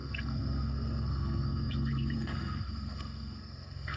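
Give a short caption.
A few short, high bird chirps over a steady high-pitched insect drone and a low rumble.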